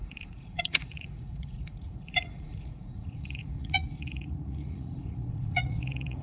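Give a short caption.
Baitcasting reel and rod being worked while jigging a lure.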